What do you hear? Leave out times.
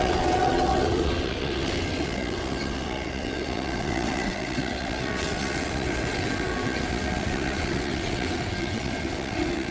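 Autorack freight cars rolling past close by: a loud, steady rumble and rattle of wheels on rail.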